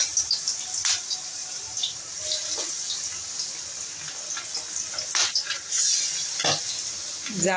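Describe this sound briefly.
Marinated pomfret pieces deep-frying in hot mustard oil in a karahi.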